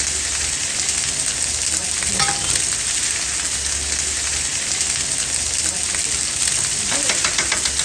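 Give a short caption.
Chicken sizzling on a flat-top griddle.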